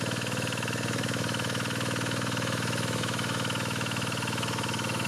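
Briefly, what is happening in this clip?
Kubota single-cylinder diesel engine of a two-wheel hand tractor running steadily while it rotary-tills mud.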